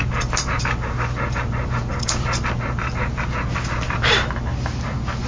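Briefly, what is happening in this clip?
Airedale Terrier panting rapidly and steadily, with a few sharp snips of grooming shears trimming the fur at its paw.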